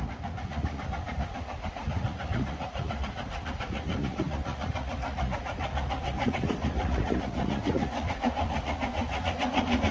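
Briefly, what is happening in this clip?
Narrow-gauge steam locomotive and its coaches drawing into the station, growing louder as the train nears.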